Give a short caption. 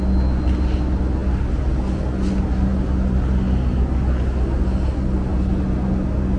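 Steady low hum with a faint droning tone, the room tone of a large indoor hall.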